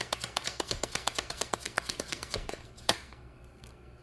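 A deck of tarot cards being shuffled hand to hand, the cards clicking against each other about ten times a second. The clicking fades out about three seconds in and ends with one sharper snap.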